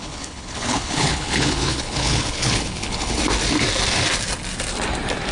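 Masking tape being peeled off the deck of a freshly painted engine block and crinkling in the hand, in irregular short rips and rustles, the loudest a little past the middle.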